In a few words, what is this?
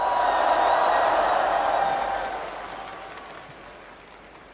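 crowd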